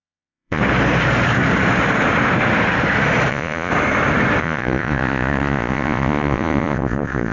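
Military Humvee driving along a snow-covered road: a steady rush of engine and tyres on slush that starts abruptly just under half a second in. Near the end it gives way to a quieter stretch with scattered crackles.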